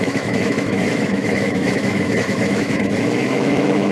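Car engine running at a steady idle.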